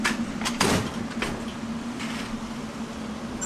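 Candy batch roller and rope sizer machine running with a steady low hum, with a few sharp knocks and clatters, the loudest about half a second in.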